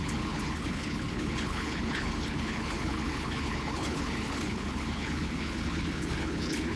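KAMAZ truck's diesel engine running steadily, with a few faint clicks above the drone.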